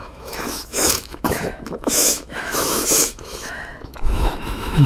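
Sharp hissing breaths sucked in and blown out through the mouth, 'sss' and 'ha-a', three strong ones in the first three seconds, from mouths burning with spicy tteokbokki, along with chewing. A single dull thump about four seconds in.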